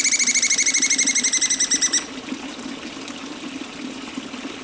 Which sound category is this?
Soundscapes > Nature